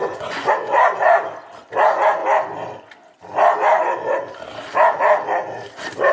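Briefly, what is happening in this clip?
A dog barking again and again at a gray langur monkey perched out of reach on a wall, in runs of several barks with a few short pauses.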